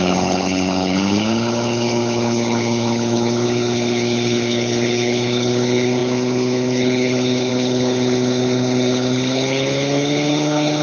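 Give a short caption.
Portable fire pump engine running hard, driving water through the attack hoses to the jets.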